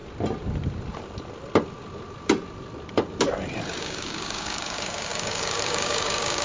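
A few sharp clicks and clunks as the hood of a 2017 Ford Fiesta SE is unlatched and raised, then the warm engine idling in the open engine bay, a steady fast ticking clatter that gets louder and holds.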